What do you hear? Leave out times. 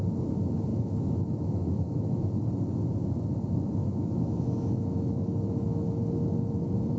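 Jet airliner cabin noise heard from a window seat over the wing during the descent: a steady rumble of engines and airflow with a thin, steady hum running through it.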